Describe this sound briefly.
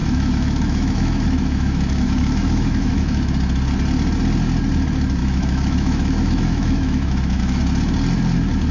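Twin-turbo Dodge Viper V10 idling steadily.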